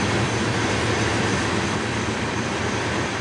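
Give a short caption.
Freight train rolling past and slowly fading away.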